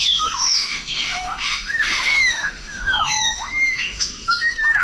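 Many birds chirping and whistling at once, a busy chorus of short overlapping calls that slide up and down in pitch.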